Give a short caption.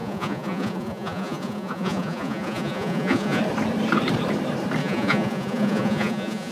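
Watermill machinery running: wooden gear wheels and millstones turning with a steady low hum and irregular clattering knocks.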